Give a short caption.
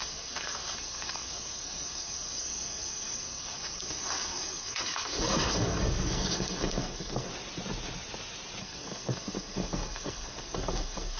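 Handling noise as the camera is carried into a pickup's cab: rustling and knocking over a steady hiss.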